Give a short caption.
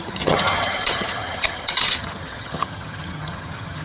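A silver Mercury dime being picked up and handled on a tabletop.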